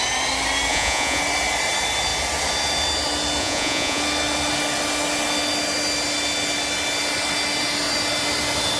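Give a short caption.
Electric motor of a large 100 V power tool, rated about 20 A and roughly 1800 W, test-run.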